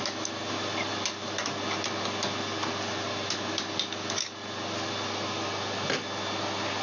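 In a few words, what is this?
threading die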